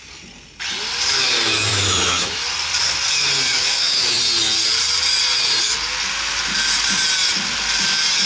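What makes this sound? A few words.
angle grinder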